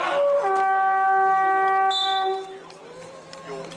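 Basketball scoreboard horn sounding one steady blast of about two seconds, starting just after the opening and cutting off.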